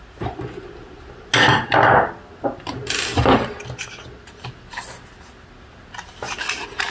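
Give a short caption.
Irregular clicks, knocks and scraping of a hair dryer's plastic fan and housing being handled and fitted together by hand.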